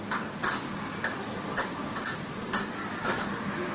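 A string of short, sharp clicks, unevenly spaced at about two a second, some of them close pairs.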